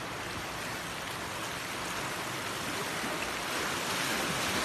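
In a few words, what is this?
surf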